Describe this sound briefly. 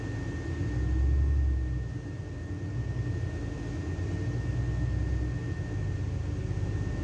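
Inside a moving LiAZ-5292 low-floor city bus.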